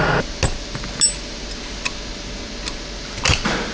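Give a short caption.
Grinding wheel running with a stainless-steel scissor blade held against it for sharpening: a loud, steady rushing noise over a low hum.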